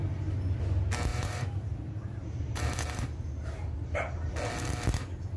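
Stick (arc) welding on a broken bolt stub in an aluminium engine cylinder head, building up weld so the bolt can be pulled out. The arc crackles in three short bursts about a second and a half apart, over a steady low hum.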